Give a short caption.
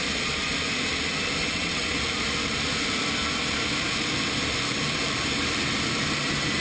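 General Electric J79 turbojet running on a test stand.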